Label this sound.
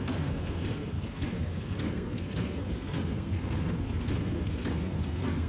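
paper bag machine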